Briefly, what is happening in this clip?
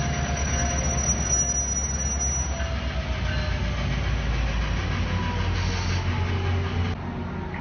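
Metrolink commuter train pulling into the station and stopping: the diesel locomotive's low engine rumble swells as it passes close by.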